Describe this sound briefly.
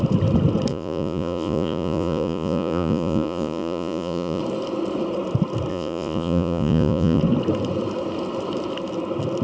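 Underwater noise picked up through the camera.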